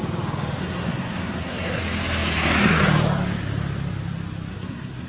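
A motor vehicle's engine running and passing close by, growing loudest about two and a half seconds in and fading a little before the sound cuts off abruptly.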